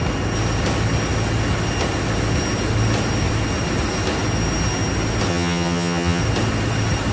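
Loud, steady drone of running machinery, strongest in a low hum, with a few sharp clicks from a ratchet wrench being worked on the fuel injection valve nuts.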